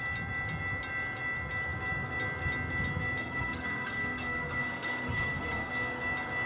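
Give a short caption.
Railroad crossing warning bell ringing in a rapid, regular pulse while the crossing gates lower and stay down.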